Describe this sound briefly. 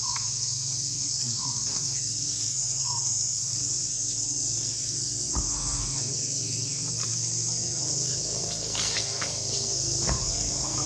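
Steady high-pitched insect chorus that runs without a break, with occasional light rustles and clicks and short faint chirps over it.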